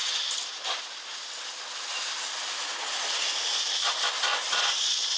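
Demolition excavators breaking up a concrete building: a steady hiss of machinery with cracks and clatters of concrete being crushed and falling, about half a second in and again around three and a half to four and a half seconds in.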